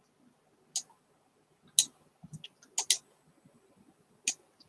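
Computer mouse button clicking softly: single sharp clicks roughly a second apart, with a quick pair of clicks about three seconds in.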